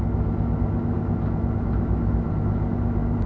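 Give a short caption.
UL Power engine and propeller of a Van's RV-7 running at low power while taxiing, the engine still warming up with its oil temperature low; a steady, even hum heard from inside the cockpit.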